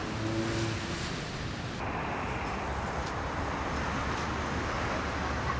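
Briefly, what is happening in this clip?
City street traffic noise.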